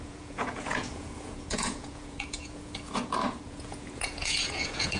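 Hands working small hardware on an electric guitar body: about ten light, scattered clicks and taps at an uneven pace.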